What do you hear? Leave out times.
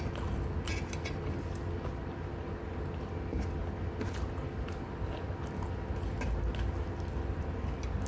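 Eating sounds at close range.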